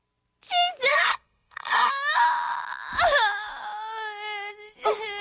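A young girl's voice wailing in long, drawn-out cries: a short vocal sound about a second in, then two long held wails.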